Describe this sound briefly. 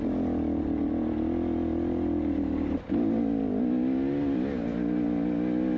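300 cc two-stroke enduro motorcycle engine revving up and down under changing throttle while climbing a rough dirt trail.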